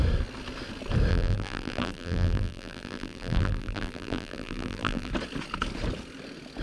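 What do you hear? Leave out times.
Mountain bike being ridden on a dirt woodland trail, heard from a rider-mounted action camera.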